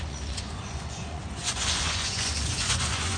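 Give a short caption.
Dry, gritty sand-and-grit blocks crushed and crumbled in gloved hands: crunching and grains pouring and hissing down, in bursts with short pauses, over a low rumble.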